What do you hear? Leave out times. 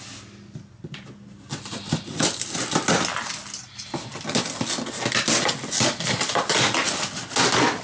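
A cardboard shipping box being opened and handled by hand: a run of irregular scrapes, rustles and knocks, with a few sharper louder ones.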